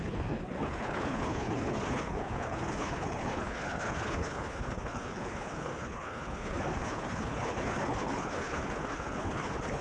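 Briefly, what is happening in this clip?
Strong wind buffeting an action camera's microphone in uneven gusts, with skis moving over snow.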